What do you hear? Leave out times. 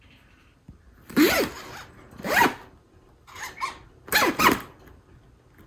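Budgerigar mimicking a zipper being pulled.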